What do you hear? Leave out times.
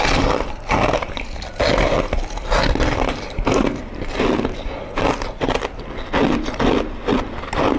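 Frozen passion fruit ice being bitten and chewed: dense, irregular crunching.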